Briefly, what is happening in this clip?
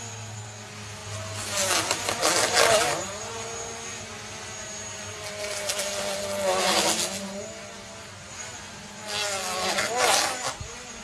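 A small quadcopter drone's propellers whine steadily, the pitch sliding up and down as it hovers and manoeuvres.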